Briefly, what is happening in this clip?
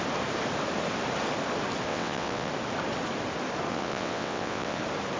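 Floodwater of the overflowing Mad River rushing across a paved street, a loud, steady torrent of churning water.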